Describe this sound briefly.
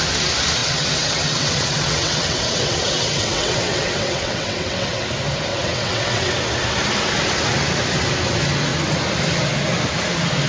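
Steady hissing background noise with a faint low hum, staying at about the same level throughout.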